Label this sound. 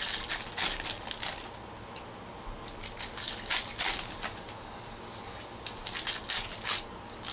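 card pack wrapper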